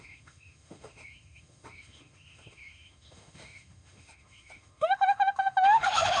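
Domestic turkeys calling: small high-pitched peeps, then a loud pitched call from one bird about two-thirds of the way in that lasts nearly two seconds and turns rough and rattling before it stops.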